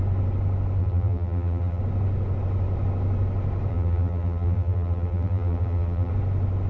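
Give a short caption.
Piper PA-28's piston engine and propeller droning steadily, heard from inside the cockpit on a landing approach.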